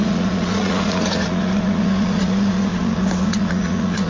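Juki industrial sewing machine's motor, switched on and running with a steady hum, with a few scattered light clicks from handling at the machine.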